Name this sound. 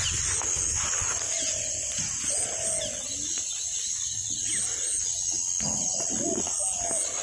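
bird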